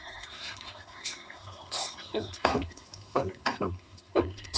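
Metal ladle stirring a simmering chickpea curry in a pan, knocking sharply against the pan about eight times in the second half, over a soft bubbling of the liquid.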